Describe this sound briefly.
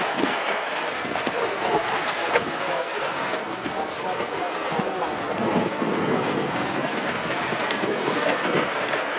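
Wind buffeting the microphone over the wash of choppy open water, a steady rushing noise throughout.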